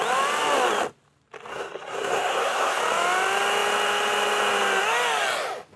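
Makita cordless 18V top-handle chainsaw cutting an overhead tree limb: a short run of about a second with the motor whine rising and falling, then a longer cut of about four seconds that winds up to a steady high whine, dips briefly near the end and cuts off.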